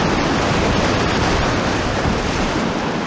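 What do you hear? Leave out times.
Whitewater rapids rushing and splashing steadily around an open canoe running a glacial mountain river.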